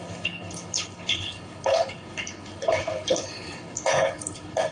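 A metal slotted spoon clinks and scrapes against a pan as it stirs hot ghee around a frying gulab jamun ball, giving a series of irregular sharp clicks, the loudest about two and four seconds in.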